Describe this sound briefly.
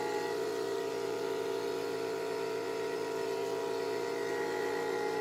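Air compressor running steadily with a pitched motor hum.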